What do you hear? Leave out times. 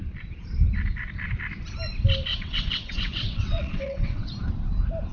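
Outdoor birdsong: many small birds chirping and singing.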